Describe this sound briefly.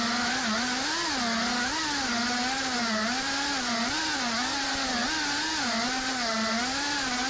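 FPV quadcopter's brushless motors and propellers whining, the pitch rising and falling constantly with the throttle over a steady hiss of prop wash.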